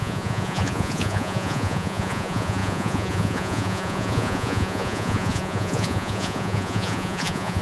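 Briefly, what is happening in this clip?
Lake water lapping gently around a small boat.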